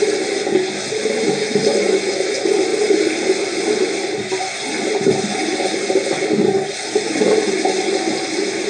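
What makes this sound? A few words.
water tap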